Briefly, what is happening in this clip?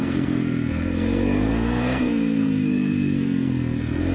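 Honda CRF250 Rally's single-cylinder four-stroke engine, fitted with an FMF PowerCore 4 exhaust, running under way.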